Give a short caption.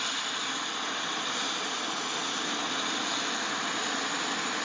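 Twin rear-mounted jet engines of a business jet running steadily at idle on the ground: a loud, even rush with a constant high-pitched whine.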